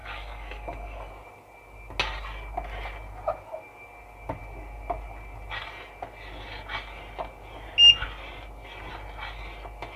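Metal spoon stirring thickened chicken soup in a stainless steel saucepan: soft scrapes and irregular light clinks against the pot, over a faint steady high whine. About three-quarters of the way through comes one brief, louder high-pitched ring.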